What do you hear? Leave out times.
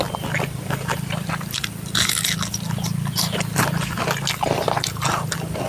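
Close eating sounds: scattered small crunches and clicks as crispy dry-fried eel is picked apart by hand and chewed.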